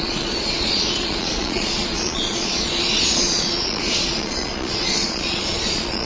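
Background ambience: faint high-pitched chirping over a steady low hum.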